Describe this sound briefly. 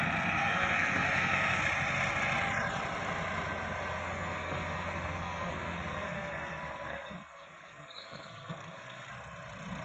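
Massey Ferguson 385 tractor's four-cylinder diesel engine working under load, hauling a sand-loaded trolley through loose sand.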